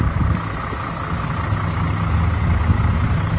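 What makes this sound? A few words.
truck engine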